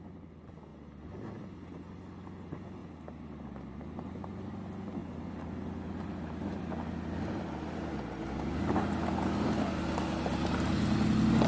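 Mercedes-Benz G500's twin-turbo V8 running at low revs while its tyres crunch and pop over loose rocks and gravel at crawling speed. It grows louder as the SUV passes close by, then cuts off suddenly near the end.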